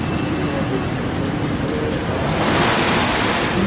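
Steady outdoor background rumble and noise, with a click at the start and a rushing hiss that swells about two and a half seconds in.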